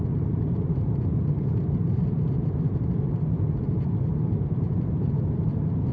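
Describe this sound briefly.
Steady low drone inside the cabin of an Airbus A350-900 in flight: engine and airflow noise from its Rolls-Royce Trent XWB engines, heard through the fuselage at a window seat.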